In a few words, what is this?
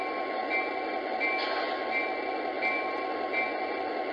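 model train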